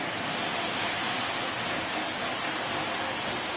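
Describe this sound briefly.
Betel nuts tumbling in a polishing machine: a dense, steady rushing rattle of hard nuts churning against each other and the machine.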